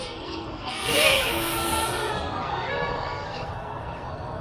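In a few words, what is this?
drone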